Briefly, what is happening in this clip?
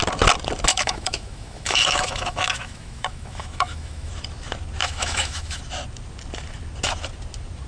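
A handheld camera falling and clattering.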